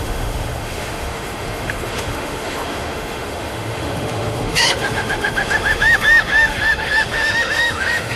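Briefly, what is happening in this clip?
Birds calling.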